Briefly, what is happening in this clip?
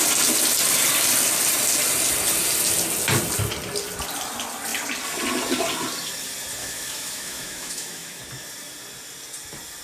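Bathroom sink faucet running into the basin.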